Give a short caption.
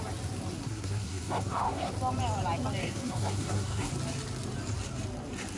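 Thai roti dough sizzling in hot oil on a large flat round griddle, a steady hiss over a low hum, with voices talking at times.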